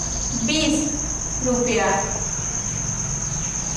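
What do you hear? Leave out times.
A steady high-pitched trill runs throughout.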